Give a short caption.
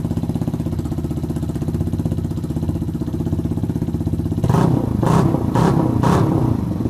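Mash Black Seven motorcycle's single-cylinder engine, fitted with a modified air filter, idling just after starting. The throttle is blipped in short rev-ups several times.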